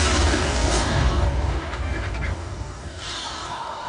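Low rumble of fireworks booms echoing and dying away after a final burst, with a brief higher hiss of crackle a little after three seconds in.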